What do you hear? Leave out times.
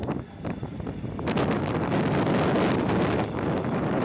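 Wind buffeting the microphone and the running noise of a moving train, heard from an open carriage window, with scattered light clicks.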